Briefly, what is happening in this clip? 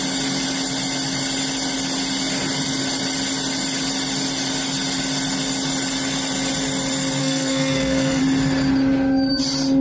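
Ship's hatch-cover hydraulic machinery running steadily, a loud mechanical hum with a constant low tone, as the hatch cover settles onto its landing pad.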